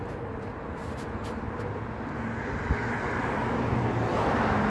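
A car driving past on the street. Its tyre and engine noise swells from about halfway through, peaks shortly before the end, then starts to fade.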